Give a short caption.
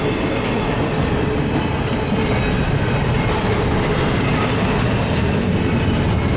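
Double-stack intermodal container cars of a freight train rolling past close by: a steady, loud rumble and clatter of steel wheels on the rails.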